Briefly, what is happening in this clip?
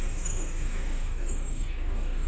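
Alexander ALX400 double-decker bus driving, heard from inside on the upper deck: a steady low engine rumble, its note rising and falling a few times as the bus speeds up and slows.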